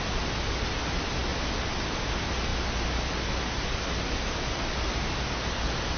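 Steady hiss with a low hum underneath, unchanging throughout, with no distinct sound events: the background noise of the recording.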